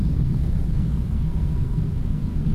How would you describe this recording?
Fighters sound, Birds sound, Binaural recordings, Sony PCM D100+ Soundman OKM II